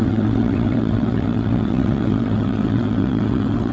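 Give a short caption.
Fish-tank pump running with a steady, unchanging low hum.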